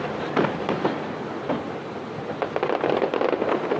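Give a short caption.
Aerial firework shells bursting.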